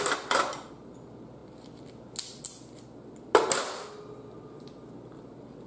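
Blue crab shell being cracked and picked apart by hand: crunching crackles early on, two short clicks, then a sharp knock on a dish about three and a half seconds in that rings briefly.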